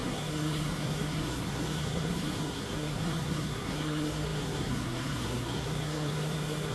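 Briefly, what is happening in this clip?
Westinghouse 14,500-watt portable generator engine running steadily at constant speed.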